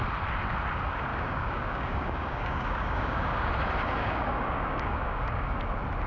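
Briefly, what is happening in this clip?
Heavy rain and gusting wind buffeting the microphone, with traffic passing on the wet road.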